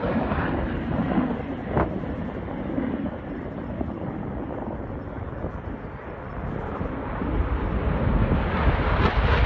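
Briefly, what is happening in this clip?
Fighter jet flying low past with its jet engine running loud.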